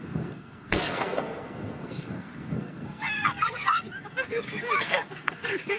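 A single sharp bang about a second in, with a short ring after it, marking the start of a race. From about three seconds in, excited high-pitched voices shout and squeal.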